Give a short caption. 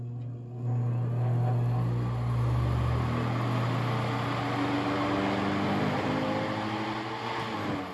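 A treadmill DC motor with a disc on its shaft starts up, comes up to speed and runs with a steady hum and whine.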